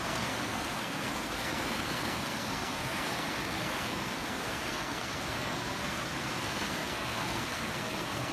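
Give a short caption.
Steady rush of running water.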